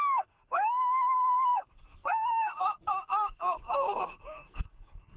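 A person squealing with excitement while riding a sled downhill: two long high-pitched squeals, then a quick string of shorter wavering squeals.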